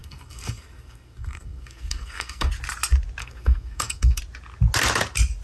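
Clear hard-plastic case of a pen set being handled and pried open: scattered light clicks and taps that come more often as it goes on, ending in two louder bursts of plastic crackling and snapping.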